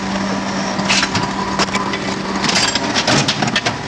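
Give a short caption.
Faun Variopress rear-loading garbage truck at work: engine and hydraulics running.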